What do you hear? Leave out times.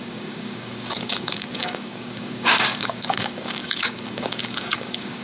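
Potbellied pig licking and mouthing a kitten: faint, irregular wet mouth smacks and clicks in short clusters with pauses between.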